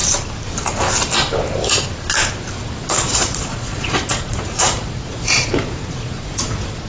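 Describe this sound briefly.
Snow crab leg shells cracking and snapping in the hands, close up, with chewing and lip smacks, in scattered sharp clicks.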